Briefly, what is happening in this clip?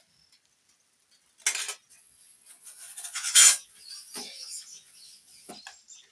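A metal spoon scraping and clinking against metal cooking pots and bowls as food is dished out: a handful of short, sharp scrapes.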